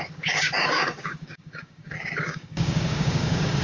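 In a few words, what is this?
animal calls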